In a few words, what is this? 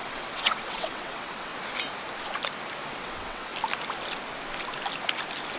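stones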